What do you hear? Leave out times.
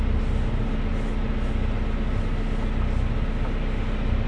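Sailboat's inboard engine running steadily under way: a constant drone, with wind rumbling on the microphone.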